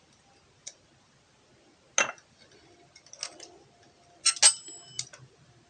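A kitchen knife slicing a roti into thin strips on a stone countertop, its blade striking the stone in scattered sharp clicks, about five in all. The loudest comes a little after the middle and carries a brief metallic ring.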